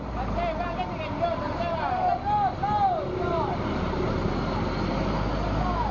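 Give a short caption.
Hino truck's diesel engine labouring on a steep, slippery uphill hairpin.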